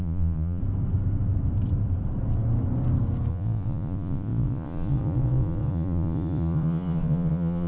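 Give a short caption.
Cabin sound of a Chery Tiggo 8 Pro Max SUV on the move: a steady engine hum with tyre and road noise.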